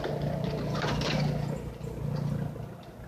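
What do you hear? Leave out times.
A dog hopping back onto a raised fabric-and-metal-frame dog cot.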